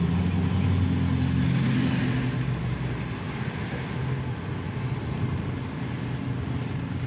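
Hyundai H1 campervan on the move, heard from inside the cabin: a steady low engine drone mixed with tyre and road noise.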